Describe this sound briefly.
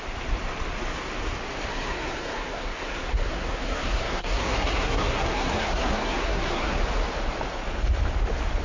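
Sea waves breaking and washing over a rocky shore, with wind buffeting the microphone in a low rumble.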